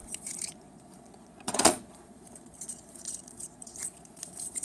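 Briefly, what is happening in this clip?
A bunch of keys on a lanyard jangling and clicking as keys are turned in the metal locks of a voting machine's cabinet.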